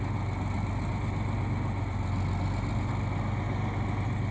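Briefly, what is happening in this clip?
Caterpillar D6 crawler tractor's diesel engine running at a steady speed, a constant low hum, while it pushes a heavy load.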